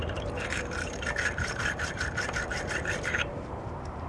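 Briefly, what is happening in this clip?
Wire-brush battery terminal cleaner being twisted and scrubbed inside a corroded battery cable clamp.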